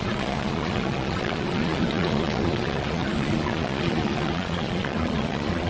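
Steady rushing background noise with a faint low hum underneath, unchanging throughout and with no distinct events.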